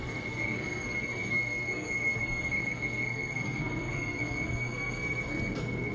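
Overhead silage feed conveyor running in a dairy barn: a steady rumble with a constant high-pitched squeal over it.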